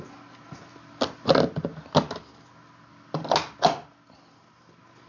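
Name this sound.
EV charging connector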